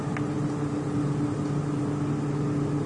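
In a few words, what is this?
machine hum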